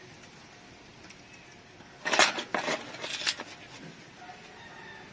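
A short run of metallic clinks and knocks, about a second and a half long in the middle, as metal parts and tools are handled against an aluminium basin during carburetor cleaning.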